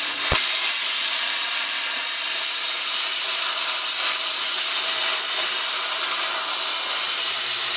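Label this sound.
plasma cutter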